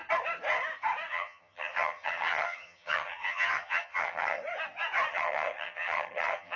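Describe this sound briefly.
Two dogs barking rapidly and almost without pause, the barks overlapping, in a frenzied confrontation with a monkey.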